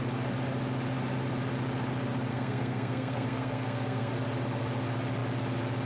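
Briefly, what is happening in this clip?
Cessna 172's diesel aero engine and propeller running steadily in flight, a loud low drone.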